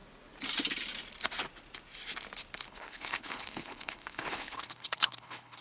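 Aluminium foil crinkling and rustling as it is folded and pressed by hand, with masking tape ripped off the roll near the end.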